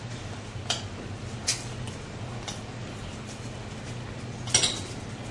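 Metal spoon clinking against a cereal bowl while someone eats cereal with milk: five or so sharp clinks, roughly a second apart, the loudest near the end.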